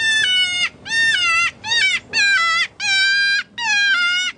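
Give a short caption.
Predator call sounding a distress cry to lure in a coyote.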